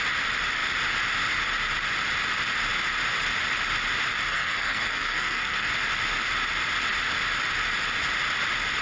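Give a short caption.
Steady rushing airflow noise of a Pipistrel Virus Short Wing light aircraft in cruise, heard through a wing-mounted camera as an even hiss that never changes.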